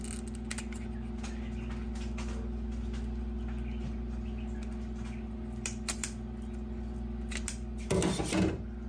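Kitchen scissors snipping through a plucked quail's skin in small, crisp clicks over a steady hum. Near the end comes a brief, louder cluster of knocks.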